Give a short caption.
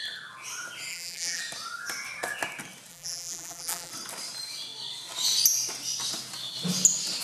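Young lovebirds chirping shrilly and flapping in a small wire cage, with rustling and rattling as the cage is handled.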